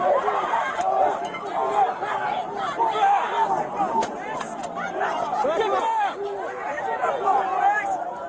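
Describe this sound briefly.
Crowd of protesters shouting at close range, many voices at once, recorded on a police body-worn camera's microphone.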